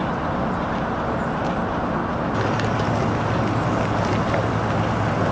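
Diesel locomotive running: a steady low engine drone that strengthens about two and a half seconds in, with a few light clicks over it.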